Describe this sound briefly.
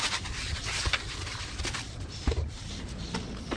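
Gloved hands handling kitchen prep gear at a steel sink and counter: scattered knocks and clicks of knives and utensils being set down, scraping, and the crinkle of paper towels and thin plastic cups, over a steady low room hum.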